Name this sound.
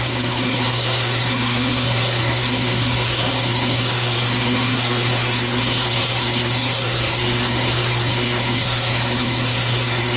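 lathe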